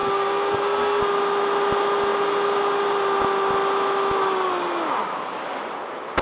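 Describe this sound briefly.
The electric motor and propeller of a TBS Caipirinha II flying wing run at steady throttle, a steady whine with overtones.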